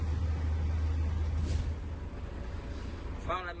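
Truck engine heard from inside the cab, a steady low drone; about one and a half seconds in comes a short hiss, after which the engine sound drops lower. A man's voice starts near the end.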